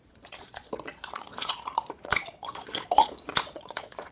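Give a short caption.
Close-miked mouth sounds of biting and chewing a giant gummy jelly octopus tentacle: a dense run of small sharp clicks as the jelly is worked in the mouth.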